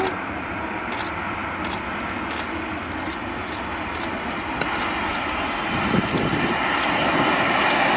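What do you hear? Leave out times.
Boeing 747 four-engine cargo jet landing.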